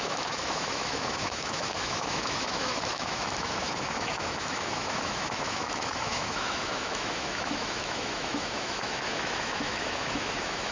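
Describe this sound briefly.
A wok of red broth with pig leg pieces boiling hard over an open fire: a dense bubbling and popping hiss.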